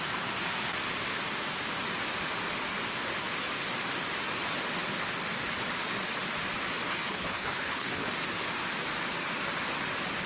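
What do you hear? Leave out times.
Stream water rushing steadily, an even, unbroken noise.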